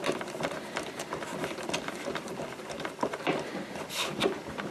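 Light, scattered clicks and taps of small metal hardware and plastic as lock nuts are fitted by hand onto screws inside a small plastic ammo can; the sharpest click comes about three and a half seconds in.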